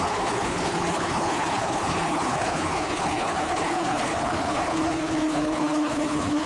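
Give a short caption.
Metro train running, heard from inside the passenger car: a steady loud rush of running noise with a motor whine. The whine holds its pitch.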